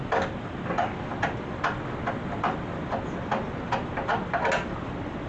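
Ratchet wrench clicking in a run of about a dozen clicks, roughly two a second, as bolts are backed out of a garden tractor's steering tower; the clicks stop shortly before the end.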